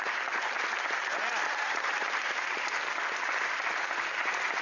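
Audience applauding steadily, a dense patter of many hands clapping, with voices mixed in.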